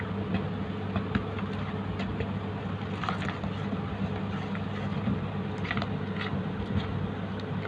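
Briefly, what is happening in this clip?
Silicone spatula stirring a wet egg-and-flour batter in a plastic bowl, with scattered soft scrapes and clicks, a few sharper ones, over a steady low hum.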